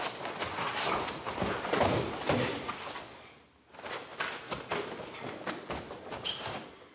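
Thuds and slaps of a kenpo self-defence technique on padded mats: bodies, feet and hands hitting the mat and each other, with the rustle of heavy uniforms. The two loudest thuds come close together about two seconds in, as the attacker is taken down, followed by a brief lull and lighter knocks.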